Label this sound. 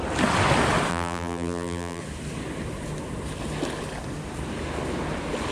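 waves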